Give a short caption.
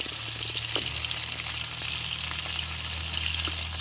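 Vietnamese spring rolls (nem rán) frying in oil in a pan: a steady sizzling hiss with small scattered crackles.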